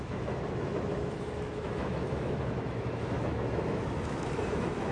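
Electric passenger train crossing a steel railway bridge: a steady rolling noise of wheels on the rails and bridge.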